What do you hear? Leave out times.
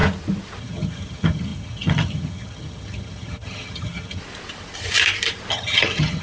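Kitchen knife slicing an apple on a wooden cutting board: irregular sharp knocks as the blade strikes the board, several of them in pairs, with lighter clicks as the slices are handled.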